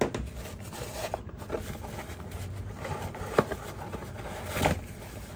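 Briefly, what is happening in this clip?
Packaging being handled as a camera body is lifted out of its box: irregular rustling and crinkling of the wrapping, and scrapes and light knocks against cardboard.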